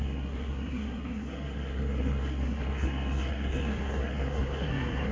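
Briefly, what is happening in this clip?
Steady low mechanical hum of building air-conditioning equipment, with a few even tones over a deep rumble.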